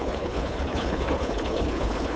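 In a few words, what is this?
miniature train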